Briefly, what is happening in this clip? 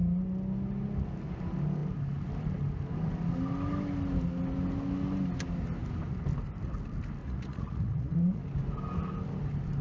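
Fifth-generation Ford Mustang driven hard round an autocross course. The engine revs up from the launch and rises and falls through the turns.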